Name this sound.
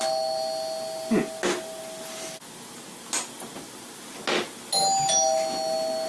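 doorbell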